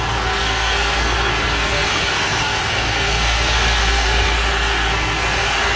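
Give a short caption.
Steady noise of jet airliner engines, a low rumble under an even hiss.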